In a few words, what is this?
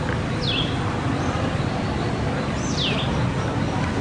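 animal call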